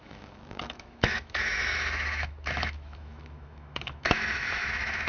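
Handheld air blower giving two blasts of air of about a second each into a laptop's cooling fans to clear out dust, each blast starting with a sharp click.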